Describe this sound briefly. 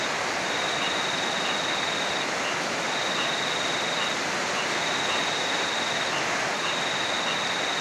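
Heavy rain falling steadily.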